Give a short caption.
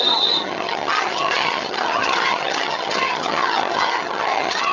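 Crowd of spectators and sideline players shouting and cheering.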